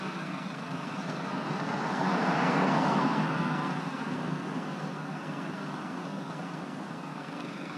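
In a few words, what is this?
leaf blower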